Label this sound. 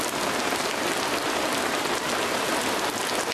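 rain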